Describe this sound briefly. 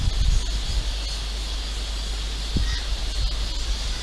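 Background room noise.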